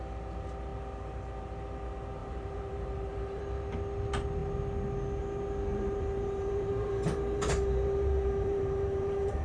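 Locomotive machinery humming in the cab over a steady low rumble. A strong steady whine stops about nine seconds in, and a few sharp clicks come around the middle.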